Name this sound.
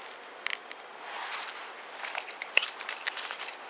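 firecracker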